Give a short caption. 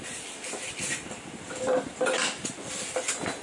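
Metal clinks and knocks of a screwdriver working against a propeller-shaft yoke and cross-joint (universal joint) parts.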